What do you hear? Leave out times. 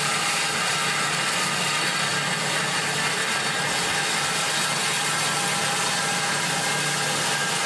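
Marvel 8-MK-1 Series 8 Mark vertical band saw running and sawing through a metal tube: a steady motor hum with the blade's cutting noise, unchanging throughout.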